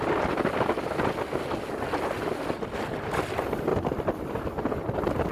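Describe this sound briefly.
Wind buffeting the microphone over a bass boat's outboard motor running at speed, the hull moving through choppy water with rushing spray.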